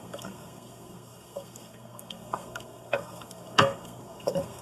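Wooden spoon stirring tomato sauce and diced tomatoes in a stainless steel pot: wet sloshing with scattered knocks of the spoon against the pot, the loudest a little before four seconds in.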